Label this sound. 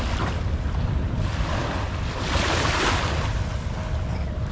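waves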